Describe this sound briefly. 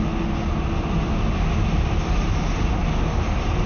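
Steady, loud running noise inside an Essen Stadtbahn light-rail car moving through a tunnel: a continuous deep rumble of wheels on rails.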